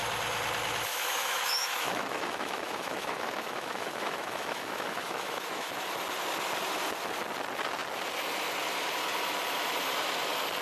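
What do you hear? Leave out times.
Cummins ISM inline-six diesel engine running, heard close up in the open engine bay.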